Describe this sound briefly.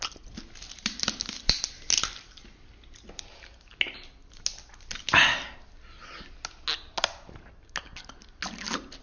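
Close-miked chewing of crispy fried chicken: wet mouth sounds and many irregular sharp crunches of the crust, recorded on a binaural ear-shaped microphone.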